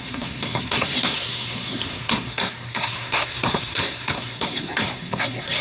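Metal spatula scraping and tapping against a wok-style pan in irregular strokes while corned beef sautés in oil, with a steady sizzle underneath.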